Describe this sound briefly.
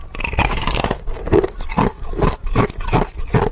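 Slabs of hard ice being bitten and chewed close to the microphone: a rapid, continuous run of crisp crunches and cracks.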